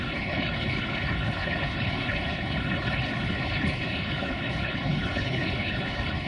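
Steady, unchanging drone of a CFR 060-EA (LE 5100) electric locomotive running, its pitch and level holding even throughout.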